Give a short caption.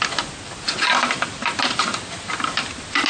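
Small hard plastic toy-furniture parts clicking and clattering as they are handled and pressed together: a grip pressed onto a Playmobil wardrobe drawer and the drawer fitted into the wardrobe.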